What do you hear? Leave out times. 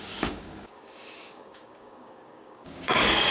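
A few rasping rubs and scrapes of food being handled on a baking tray.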